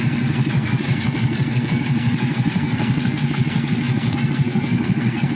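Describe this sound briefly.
Frigidaire 1-18 top-load washing machine agitating: a steady motor and drive hum under water churning and sloshing in the tub.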